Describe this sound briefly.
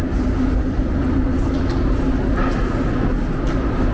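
Metro train running: a steady, loud low rumble with a constant low hum.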